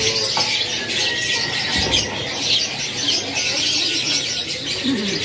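A cage full of domestic canaries chirping and singing in a dense, continuous chatter, with wings fluttering as birds flap about the cage.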